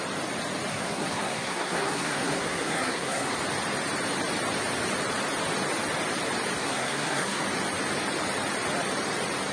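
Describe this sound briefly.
Steady rush of hot-spring water pouring over a small falls.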